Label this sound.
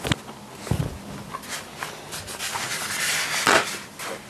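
paper towel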